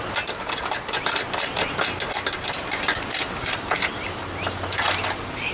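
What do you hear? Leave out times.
Small metal clicks and clinks, coming irregularly, as bolts, washers and nuts are handled and hand-threaded onto a metal solar panel mounting bracket on the panel's frame.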